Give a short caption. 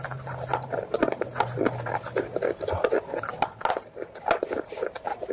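Close-miked biting and crunching of wet baked-clay pot pieces, with chewing and mouth sounds: a dense, irregular run of sharp crunches.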